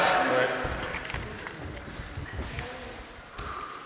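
Men's voices echoing in a large gym hall: a loud call at the start, then quieter talk, with a few light knocks.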